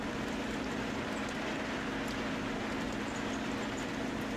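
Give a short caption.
Steady outdoor hiss with a low steady hum under it, and faint short high chirps from small birds scattered through it.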